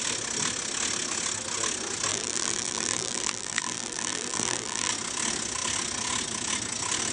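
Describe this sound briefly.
Hand-cranked fuel dispenser being turned steadily, its pump mechanism clattering in an even rhythm as fuel is pumped.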